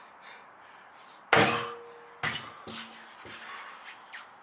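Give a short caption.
Heavy sledgehammer slamming down onto a large rubber tyre.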